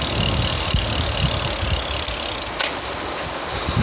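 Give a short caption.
A bicycle ridden along a paved path, with wind rumbling on the microphone and a few sharp clicks and rattles from the bike.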